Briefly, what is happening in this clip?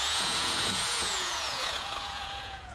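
Portland electric pole saw's motor and chain running with a high whine, the pitch dipping and recovering under load as the chain cuts into a tree limb.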